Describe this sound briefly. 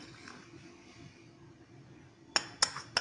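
Kitchenware clinking and tapping against a glass mixing bowl as flour is tipped in from a cup.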